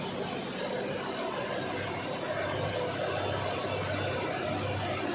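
Raisin-processing machine running steadily: raisins rattle over a vibrating perforated mesh sieve, over a low steady motor hum.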